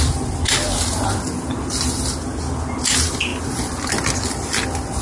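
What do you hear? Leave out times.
Hand pruning shears snipping the stems of mandarins as the fruit is clipped from the tree.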